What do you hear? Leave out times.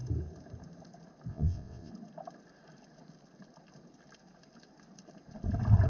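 Underwater sound through a camera housing on a reef.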